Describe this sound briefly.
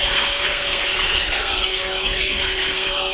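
Water jet from a Ryobi RY141612 1600 psi electric pressure washer's turbo nozzle hitting asphalt roof shingles to strip moss: a steady spray hiss with a steady hum beneath.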